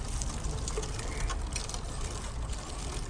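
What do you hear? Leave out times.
Meat grinder running as chunks of raccoon meat and beef fat are fed through it, a steady mechanical hum with a few sharp clicks and knocks.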